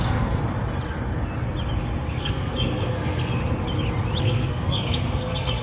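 Small songbirds chirping, with many short quick calls scattered throughout over a steady low background rumble.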